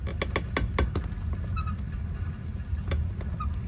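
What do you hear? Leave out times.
Sharp metal clicks and faint creaks from an old hose bib's brass valve stem being twisted by hand in the faucet body.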